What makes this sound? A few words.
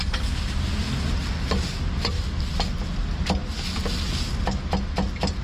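meat cleaver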